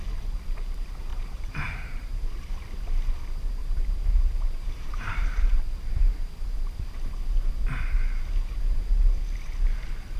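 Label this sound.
water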